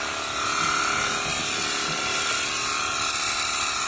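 Electric sheep-shearing handpiece running steadily, its reciprocating cutter buzzing as it clips the fleece off a young sheep, a little louder near the end.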